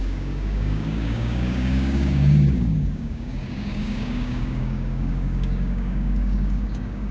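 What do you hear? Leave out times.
Car engine running close by.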